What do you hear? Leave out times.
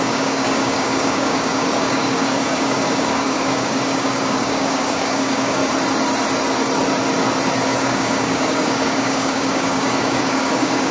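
Horizontal boring mill running steadily with a drill in its spindle against a Caterpillar 950 Z-link: a constant machine hum with one steady tone.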